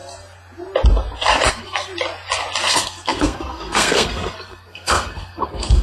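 Cardboard trading-card mini box and its wrapper being handled and opened on a tabletop: a series of knocks and rustles, the heaviest about half a second in and near the end.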